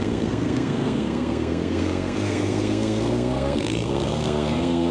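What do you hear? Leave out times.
M2R Racing pit bike's single-cylinder four-stroke engine accelerating.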